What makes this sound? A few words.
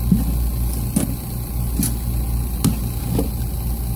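hum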